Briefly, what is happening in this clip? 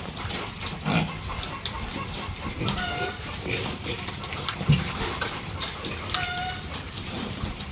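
Pigs grunting and snuffling as they root along a concrete pen floor, with scattered clicks.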